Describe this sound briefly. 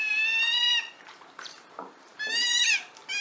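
Otter calling.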